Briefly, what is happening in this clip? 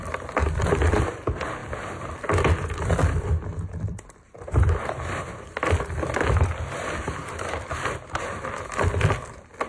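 Hands crushing and crumbling dry chunks of lavender, baby and tar soap, a dense crunchy crackle.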